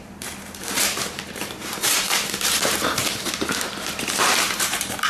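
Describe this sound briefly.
Polystyrene foam packing blocks being pulled out of a cardboard box and handled: irregular scraping and rubbing of foam on cardboard, with a few knocks.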